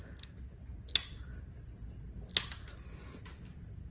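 Wheeled glass nippers snapping small corners off a piece of black stained glass: two sharp snaps about a second and a half apart, with a few fainter clicks between.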